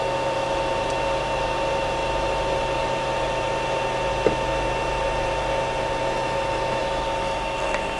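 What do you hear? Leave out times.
Creality LD-002H resin 3D printer running with a steady whine of several constant tones over a low hum.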